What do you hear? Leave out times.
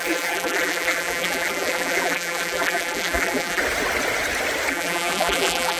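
Shallow stream running over rocks: a steady rush of flowing water.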